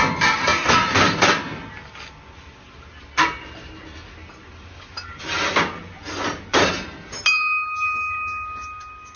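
Brass vessels and utensils clattering and clinking against each other as they are handled and shifted on a shelf. About three quarters of the way in, one brass piece is struck and rings with a clear metallic tone that fades away over about two seconds.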